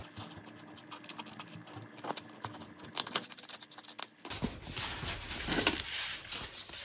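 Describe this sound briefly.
Rustling, crinkling and light scraping of a fabric door draught excluder being handled, with irregular tearing sounds as its white backing strip is peeled away.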